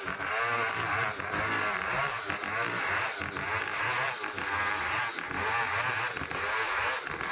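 Stihl 070 two-stroke chainsaw running at high revs through the ironwood log, its engine note repeatedly rising and falling as the cut loads it.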